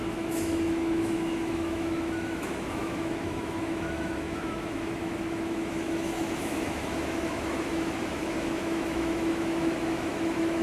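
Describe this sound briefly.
Steady electric machinery hum of a rail station platform, from a running escalator and an electric train standing at the platform.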